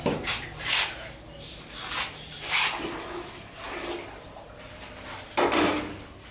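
Metal ladle and pots clinking and scraping in a busy cooking stall: a handful of sharp clinks, the loudest about five and a half seconds in, over a faint, rapidly pulsing high-pitched chirp.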